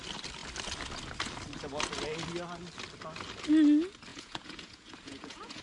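People's voices: quiet, indistinct talk, then one short, loud vocal cry that rises in pitch at its end, about two-thirds of the way in.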